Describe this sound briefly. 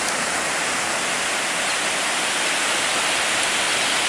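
Ocean surf breaking and washing up a sandy beach: a continuous rush of waves that swells and eases as the breakers come in.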